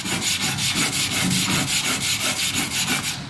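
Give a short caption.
Stiff deck brush scrubbing wet wooden deck boards in quick back-and-forth strokes, working loose mould that has soaked under a mould remover.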